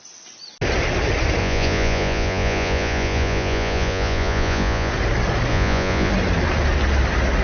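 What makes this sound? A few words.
floodwater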